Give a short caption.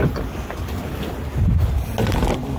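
Steady rushing background noise.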